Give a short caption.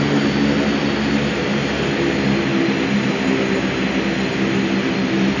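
Bombardier Q400 turboprop idling on the ground, its two Pratt & Whitney PW150A engines running and propellers turning, a steady low propeller drone heard through the terminal window.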